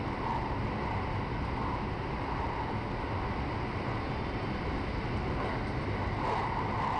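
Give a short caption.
JR Shikoku 5000 series electric train running at speed, heard from inside the leading car: a steady rumble of wheels on rail.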